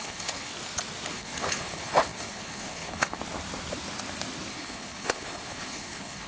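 A camping lamp and its hard carrying case being handled: a few sharp clicks and knocks with light rustling. A short high chirp comes back every couple of seconds over a faint steady background.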